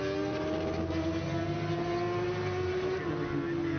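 Engine running at drag racing: one steady engine note slowly rising in pitch, easing slightly near the end, over a low rumble.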